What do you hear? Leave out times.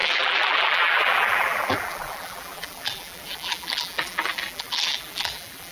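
A single shot from a suppressed .308 bolt-action rifle firing standard supersonic ammunition.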